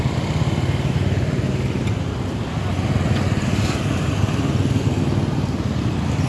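A motor vehicle engine running steadily nearby, a continuous low rumble.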